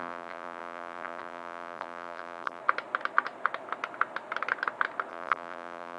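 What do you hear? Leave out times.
Small, light plastic clicks from a toy hovercraft's infrared remote-control transmitter as its sliders and switch are worked by hand: a few scattered clicks.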